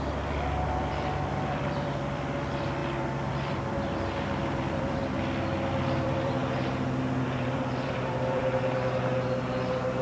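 A Cessna 172S Skyhawk SP's four-cylinder Lycoming piston engine and propeller drone steadily as the plane passes overhead. The tone sinks slowly in pitch as it goes by.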